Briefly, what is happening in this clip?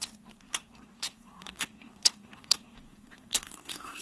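A person chewing and lip-smacking on a roasted chicken drumstick close to the microphone.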